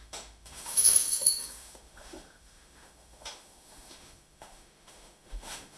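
Vizsla moving about and nosing at its dog bed on a hardwood floor: scattered light clicks and rustles, with a brief loud jangly rattle about a second in.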